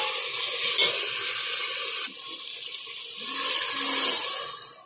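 Chicken and potato curry sizzling in a metal pot as it is stirred with a metal spoon, which clicks sharply against the pot twice near the start. In the second half, water poured in from a glass splashes and hisses on the hot fried masala to start the gravy.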